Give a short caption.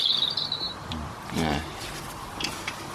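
Ratchet wrench clicking in short, irregular strokes as the camber bolt on the front strut is turned.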